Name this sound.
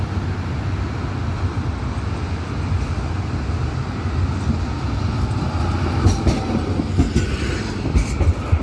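tram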